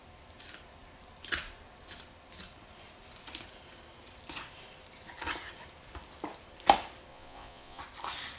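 Knife cutting raw chicken thigh meat off the bone on a plastic cutting board: soft, irregular slicing sounds and taps of the blade on the board, the sharpest tap a little past six and a half seconds in.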